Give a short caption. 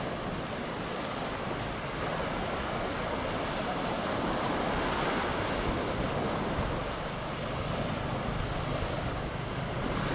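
Sea surf breaking and washing up a sandy beach, rising and falling in uneven swells, with wind buffeting the microphone.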